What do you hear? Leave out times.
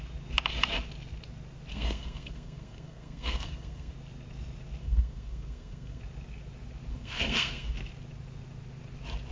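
Handling noise.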